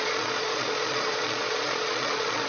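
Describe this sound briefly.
Wood lathe running steadily with a motor hum, spinning a wooden blank.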